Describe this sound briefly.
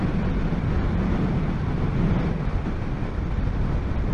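Motorcycle cruising steadily at motorway speed, its engine drone buried under loud, constant wind rush on the helmet-mounted microphone.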